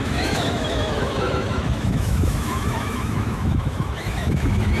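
Electric whine of an X-Maxx RC truck's Castle 2028 800kv sensored brushless motor rising and falling with the throttle as the truck crawls slowly over rough ground. Knocks and thumps from the truck come in near the end, the loudest at the very end.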